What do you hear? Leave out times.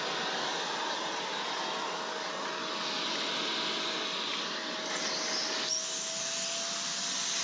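Vacuum cleaner running: a steady motor whine under rushing air that shifts now and then as it sucks up dust and leaves from around a car's radiator.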